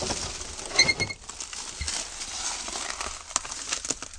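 Small knocks, clicks and rustling from handling the open door of an old 1983 Chevy K10 pickup and leaning into its cab, with a short high squeak of three quick pulses about a second in.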